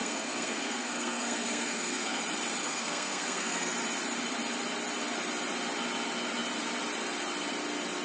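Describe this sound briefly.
Tissue-paper slitting machine running, its circular knives cutting the moving paper web: a steady, dense mechanical noise with a high whine over it.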